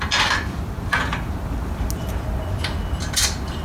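A few separate metal clinks and short scrapes as a go-kart pedal assembly is worked onto its greased steel shaft and a T-bar hex key is fitted to its retaining screw.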